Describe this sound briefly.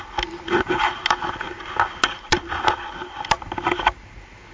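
Rushing airflow from paraglider flight on the camera's microphone, with scraping and clicking from the camera and its mount.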